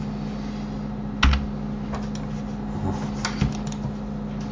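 Computer keyboard keys and mouse buttons clicking: about half a dozen separate clicks, the loudest about one and a half seconds in, over a steady low hum.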